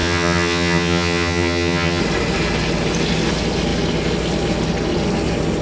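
Rendered beef fat and juices pouring in a thin stream from a tipped air-fryer-style cooking basket onto a steak. A steady trickle that slowly grows quieter.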